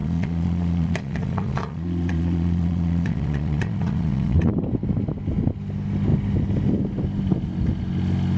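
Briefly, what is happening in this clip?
Bobcat 316 mini excavator's Kubota three-cylinder diesel running steadily as the boom, arm and tracks are worked. Its note dips and recovers now and then, with a few sharp metal clanks.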